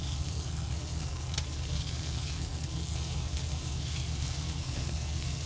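Filet mignon steaks searing in hot oil in a stainless steel skillet on a gas burner: a steady sizzle with a few sharp pops, over a steady low hum.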